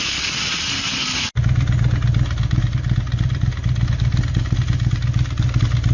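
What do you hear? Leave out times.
Onboard sound of a racing motorcycle at speed on a track: heavy wind rush over the engine, whose pitch climbs as it accelerates.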